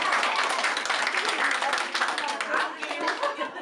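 Young children clapping together in a lively round of applause, with their excited voices mixed in. The clapping thins out near the end.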